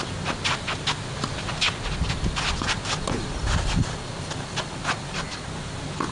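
Tennis rally: sharp pops of the racket striking the ball every second or two, the nearer player's hits loudest, mixed with quicker, lighter footsteps and shoe scuffs on the court.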